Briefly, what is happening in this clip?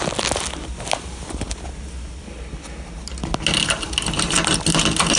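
Steel lock pick and tension wrench scraping and clicking in the pin-tumbler keyway of a Kwikset deadbolt.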